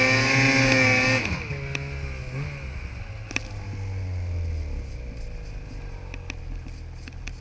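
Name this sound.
snowmobile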